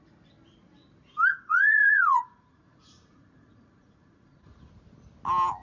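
Common hill myna whistling: a short rising note, then a loud whistle that climbs and falls back. About three seconds later comes one short harsh call.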